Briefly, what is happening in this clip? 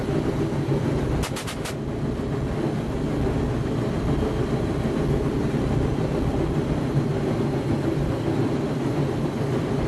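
Cab of Everett Railroad 2-6-0 steam locomotive #11 running steadily along the track.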